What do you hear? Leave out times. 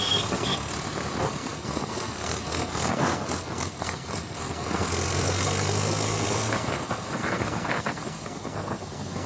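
Tractor's diesel engine running as it drives along a road, heard from on board the tractor with road and wind noise.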